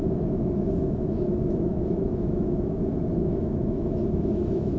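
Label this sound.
music drone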